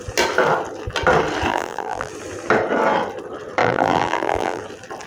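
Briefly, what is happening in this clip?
Metal slotted spatula stirring wet risotto rice in a terracotta casserole, with several sharp knocks and scrapes of the metal against the clay pot at uneven intervals.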